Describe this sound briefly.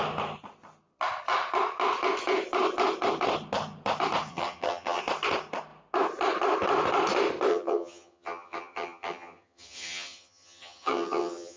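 Rapid tapping of a hammer on marble inlay pieces, setting them into wet mortar, in several runs with short pauses.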